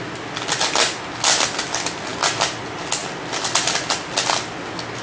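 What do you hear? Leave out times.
Plastic 3x3 Rubik's cube being turned quickly by hand during a solve: its layers clicking and clacking in quick irregular runs with short pauses between.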